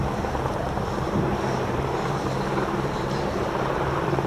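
Steady low engine drone from a distant machine, an unchanging hum.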